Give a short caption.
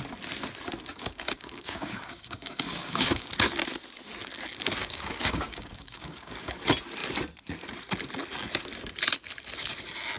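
Plastic wrap and cardboard packaging crinkling and rustling while cart parts are handled and pulled from the box, with scattered knocks and scrapes of the parts.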